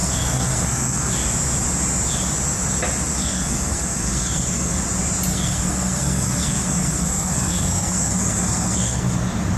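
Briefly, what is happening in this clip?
Insects calling.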